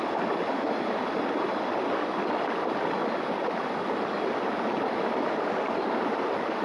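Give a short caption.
Shallow stream water running over a rock ledge in a small cascade: a steady, even rushing and gurgling.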